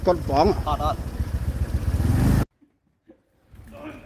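Motor scooter engine idling steadily, with a man talking over it at first; the engine sound cuts off suddenly about two and a half seconds in, leaving a second of silence before faint background sound returns.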